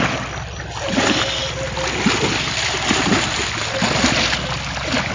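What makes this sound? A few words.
water splash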